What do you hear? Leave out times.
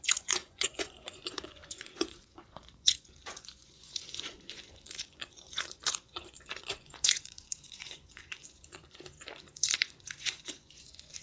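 Close-miked chewing and biting of a beef cheeseburger: irregular mouth clicks and crunches, with a couple of fresh bites into the burger.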